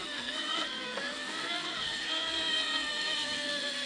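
Electric motor and geared drivetrain of a 1/7-scale RLAARLO MK-07 RC crawler whining under load as it climbs a steep slope in four-wheel drive. The pitch wavers over the first second or so, then holds steady.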